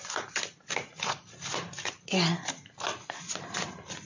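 Tarot cards being handled and shuffled: a run of irregular, quick card clicks and snaps.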